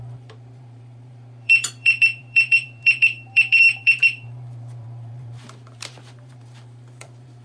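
Begode EX-N electric unicycle sounding its hall-sensor-failure alarm: a quick run of about a dozen short, high beeps starting about one and a half seconds in, over a steady low hum. The alarm is the sign of a failed motor hall sensor, a fault that shuts off the gyro and can throw the rider.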